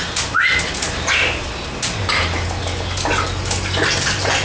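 Cachaça poured from the bottle into a glass of ice and muddled lime, trickling and splashing over the ice. Short squeaky chirps are the loudest sounds, one a quick rising squeak in the first second.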